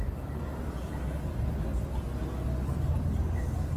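Steady low rumble of city street ambience, with traffic and people's voices mixed in.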